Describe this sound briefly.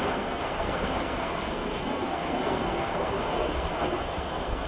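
Wind buffeting the microphone over the sea's waves, a steady rushing noise.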